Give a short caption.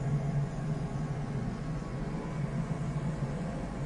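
Massey Ferguson 4707 tractor's diesel engine running steadily under load as it pulls a 7-foot back blade through sand, heard from the cab.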